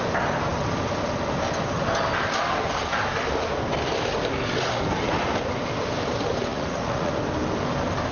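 Steady background noise of a working restaurant kitchen, a constant rushing hum, with a few faint clinks scattered through it.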